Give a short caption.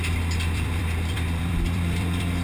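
Mitsubishi Lancer Evolution VI Tommi Mäkinen's turbocharged four-cylinder engine running at steady revs, heard from inside the cabin while the car is driven on track.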